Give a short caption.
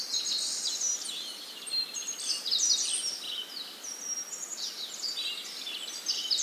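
A chorus of rainforest birds: many short, high-pitched chirps and calls overlapping one another.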